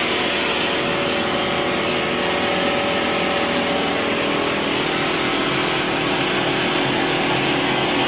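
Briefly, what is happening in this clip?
Glassworker's bench gas torch running: a steady rushing hiss with a low hum beneath it.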